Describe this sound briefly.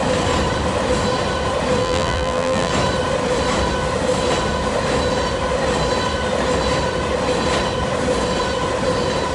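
Empty covered hopper cars of a freight train rolling past: a steady rumble with clicks from the wheels over the rail joints and a steady squealing tone from the wheels.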